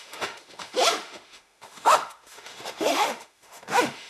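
A backpack zipper pulled shut in about four short strokes, roughly a second apart, with nylon fabric rustling between them as a soft bag is pressed inside.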